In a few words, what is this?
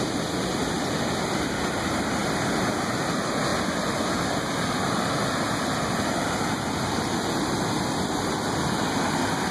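waterfall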